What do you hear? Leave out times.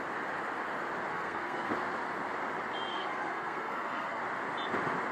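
Steady wash of city road traffic, with a few brief knocks along the way.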